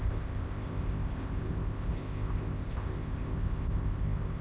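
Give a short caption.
Steady city street ambience, mostly a low rumble with an even hiss above it and no distinct events.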